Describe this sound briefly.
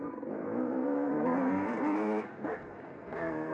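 Off-road dirt bike engine being ridden hard over rough ground, its pitch rising and falling again and again with the throttle. A few sharp knocks cut through the engine note.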